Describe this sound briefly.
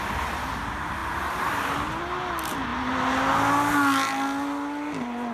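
Supercar engines accelerating away one after another.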